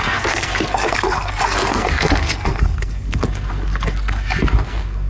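A catfish on a jug line thrashing at the surface right beside a plastic kayak: irregular splashing and sloshing water, with many scattered sharp clicks and knocks.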